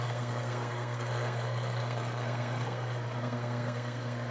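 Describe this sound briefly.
Drill press motor running steadily, spinning a roll crimp tool against the mouth of a 12-gauge shotshell to roll-crimp it over a rifled Foster slug.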